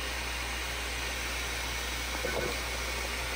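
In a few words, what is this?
room tone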